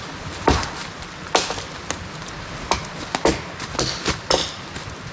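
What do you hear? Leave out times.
Hand tool cutting branches off a freshly felled small tree.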